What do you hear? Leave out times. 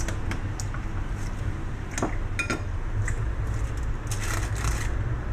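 Spoons scraping and clicking against a paper-lined metal baking tray as melted chocolate is spread and M&Ms are pressed in, with rustling of the baking paper.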